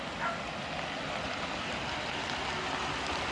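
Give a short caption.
Ford F-150 pickup truck driving up and running, a steady rush that grows slightly louder.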